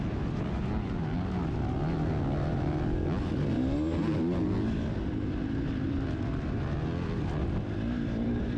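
Several motocross motorcycle engines running and revving together, their pitches rising and falling and crossing over one another.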